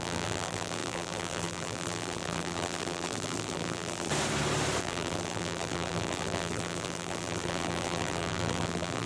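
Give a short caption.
Long-tail boat's engine running loud and steady at cruising speed, with the rush of water and wind beneath it.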